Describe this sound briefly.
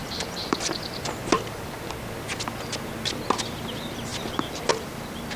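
Tennis balls struck by rackets and bouncing on a hard court: sharp pops at irregular intervals, often in close pairs.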